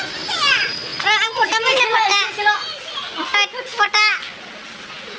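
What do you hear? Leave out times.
Several people talking and calling out in high, excited voices.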